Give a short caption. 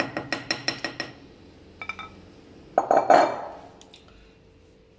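A metal spoon clinking against a bowl while mixture is scooped into a piping bag.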